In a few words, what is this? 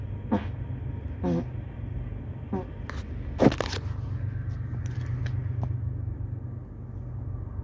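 cough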